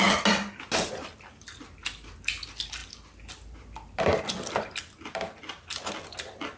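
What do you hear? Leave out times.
Metal chopsticks and tongs clicking and scraping against plastic and ceramic bowls while noodles are served and eaten.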